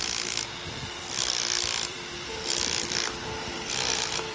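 Rhythmic rasping scrapes on brickwork, four strokes about a second and a half apart, over a faint steady hum.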